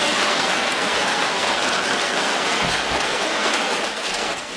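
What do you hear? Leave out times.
Table tennis rally.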